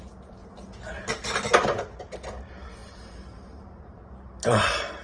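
Just-emptied aluminium beer can being handled on a kitchen counter: a quick run of metallic clatters and clicks about one and a half seconds in, the loudest near two seconds. A short breathy voice sound follows near the end.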